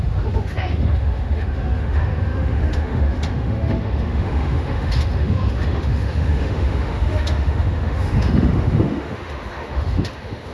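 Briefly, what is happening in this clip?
Riding in an open-sided shuttle tram on an unpaved road: a steady low rumble of the moving vehicle and wind on the microphone, with passengers talking in the background.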